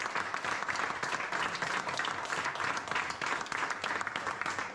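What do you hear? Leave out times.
An audience clapping steadily: many hands applauding at once in a dense, even clatter.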